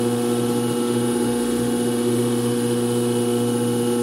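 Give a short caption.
Electric potter's wheel running with a steady low electrical hum that does not change.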